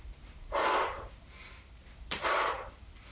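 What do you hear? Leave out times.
A woman breathing hard in time with arm-swinging exercise.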